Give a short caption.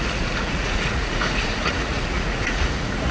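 Water splashing and rushing along a Lightning sailboat's hull under sail, with wind rumbling on the microphone. A few light clicks are scattered through it.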